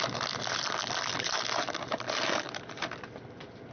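Foil wrapper of a 2013 Momentum football card pack crinkling and crackling as it is torn open by hand, a dense run of crackles for about two and a half seconds that then dies down.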